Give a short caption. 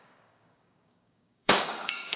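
Glock 17 9mm pistol shots with a ringing tail.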